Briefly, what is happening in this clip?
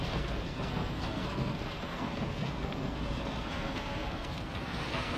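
Excavator's diesel engine running hard while a bucketful of rock and soil pours into a steel dump-truck bed: a continuous rumble mixed with the rush and scattered clatter of falling stones.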